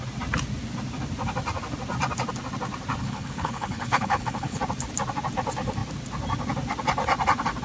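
Pen scribbling on a small paper card: quick, faint back-and-forth shading strokes as the ground of a drawing is coloured in, over a low steady hum.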